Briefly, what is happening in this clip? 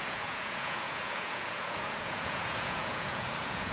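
Steady roar of big ocean surf breaking.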